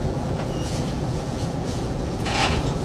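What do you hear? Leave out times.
Hanshin 5500 series electric train running slowly, heard from inside the train: a steady rumble with scattered clicks and knocks from the wheels on the track, and faint squealing tones in places.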